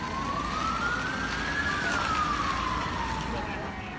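Emergency vehicle siren wailing: one slow sweep rising in pitch for about two seconds, then falling for the next two, over the noise of a busy street.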